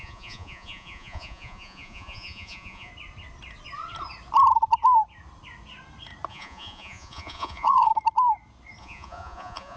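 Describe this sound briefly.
Crossbred zebra dove (perkutut) cooing.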